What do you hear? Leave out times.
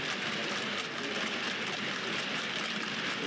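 Long train of 7mm-scale model hopper wagons running past close by: a steady rumble of wheels on the track with a fast, fine clicking.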